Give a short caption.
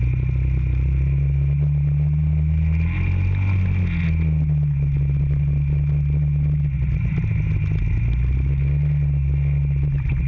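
TGB Blade 425 quad's engine running as it is ridden off-road, its pitch repeatedly rising and falling as the throttle is opened and closed.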